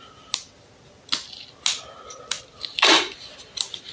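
Short clicks and rustles of handling as a roll of duct tape is picked up and handled, about six in all, the loudest about three seconds in.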